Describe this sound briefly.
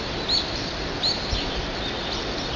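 Small birds chirping and trilling at dawn over steady city background noise.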